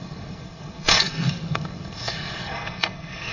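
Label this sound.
shotgun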